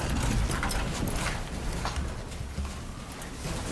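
Irregular knocks, clicks and shuffling from people getting up from chairs at a meeting dais and moving past the desk microphones. The knocks are densest in the first second and a half, over a low rumble.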